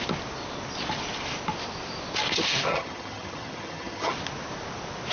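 Adult dog and puppy playing, mostly quiet: a few faint clicks and scuffles, a short breathy burst about two seconds in, and another near the end.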